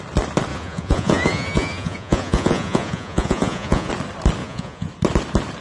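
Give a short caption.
Consumer multi-shot firework cakes firing a finale.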